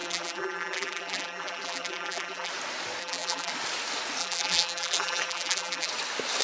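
Steady rush of a shallow rocky stream. From about three and a half seconds in, it is joined by crackly rustling as hands squeeze and rub grated coconut against a metal bowl.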